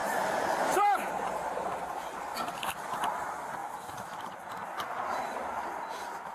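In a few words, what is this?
man's voice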